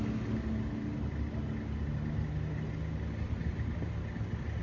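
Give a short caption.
Street traffic.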